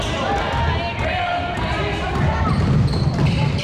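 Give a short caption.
Basketball game in a gym: a ball repeatedly bouncing on the court, with indistinct shouts and voices of players and spectators echoing in the hall.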